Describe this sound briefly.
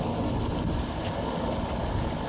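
Outdoor wind rumbling on the microphone.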